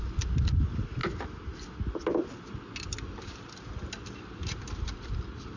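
Light metallic clicks and clinks of a compression tester's adapter and hose being handled and fitted into the glow plug hole of a BMW N47 diesel, with one sharper clink about two seconds in.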